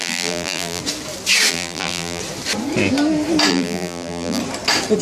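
Utensils and dishes clinking and clattering as they are handled, in scattered sharp clicks, with two short hissing rustles in the first two seconds.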